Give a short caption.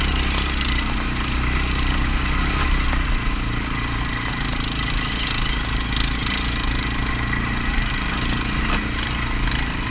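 ATV engine running at low speed, with stones crunching and clattering under the tyres as it crawls over rocky ground.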